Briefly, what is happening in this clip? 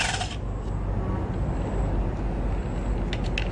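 Xiaomi handheld electric air pump's piston compressor running steadily with a high whine, working without its E8 sensor error after a replacement pressure sensor was fitted.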